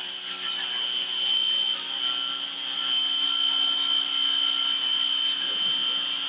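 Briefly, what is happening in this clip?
Electric pressure washer running with a steady high whine while spraying.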